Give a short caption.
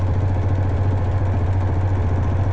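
Domestic sewing machine stitching free-motion quilting: a steady motor hum with fast, even needle strokes.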